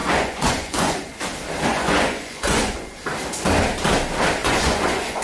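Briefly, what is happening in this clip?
A taekwondo practitioner's fast strikes and kicks.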